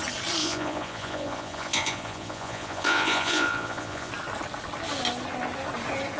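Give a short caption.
Metal spatula stirring and scraping a steel kadai of thin, simmering curry, with several sharp metal-on-metal clinks.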